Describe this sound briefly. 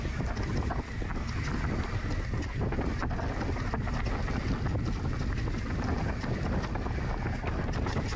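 Mountain bike descending a rough dirt trail, with heavy wind buffeting on the microphone over the rumble of tyres on dirt and the rattling and knocking of the bike over bumps.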